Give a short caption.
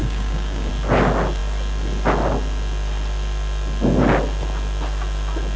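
Steady low electrical mains hum from the stage sound system, with a handful of short soft thuds at irregular intervals.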